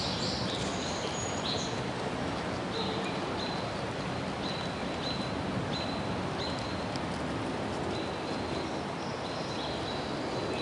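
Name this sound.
outdoor ambience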